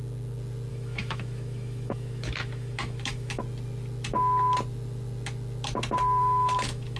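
A CB radio's speaker gives out a steady test tone of about 1 kHz twice, each lasting about half a second, as the squelch opens on the signal generator's signal while the squelch preset is being set. Scattered clicks and a steady low hum and whine run underneath.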